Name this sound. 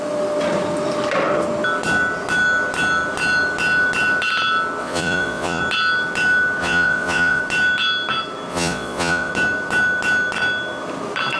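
hammer on anvil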